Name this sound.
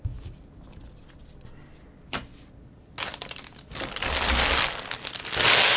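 plastic wrapper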